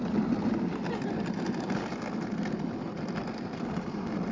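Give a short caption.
Dog sled gliding over snow-covered lake ice: the runners give a steady rushing hiss.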